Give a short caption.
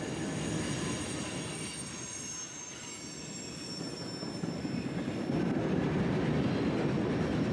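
Freight train of tank cars rolling past close by: a steady rumble of steel wheels on rail, with high wheel squeal coming and going.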